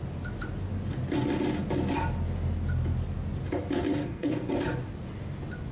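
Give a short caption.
Marking knife scoring short lines into the wood along a hinge leaf.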